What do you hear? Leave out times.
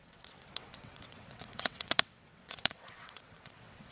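Campfire of split, dry firewood crackling and popping.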